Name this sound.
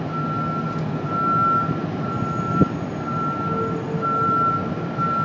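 backup alarm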